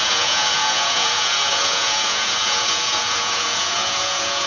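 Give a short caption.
Benso horizontal bandsaw mill sawing through a pine log: a steady rasping hiss of the blade in the wood over the machine's running hum.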